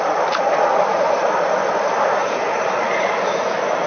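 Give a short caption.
Dusk outdoor ambience: a steady high insect trill over a low, even rushing background.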